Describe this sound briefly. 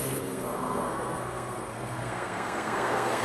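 Road traffic passing close by: cars and a truck driving past one after another, each swelling and fading.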